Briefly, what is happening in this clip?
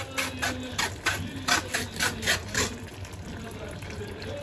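Cooking cream poured from a carton into a hot frying pan of sautéed mushrooms: a steady liquid pouring sound over a low hiss.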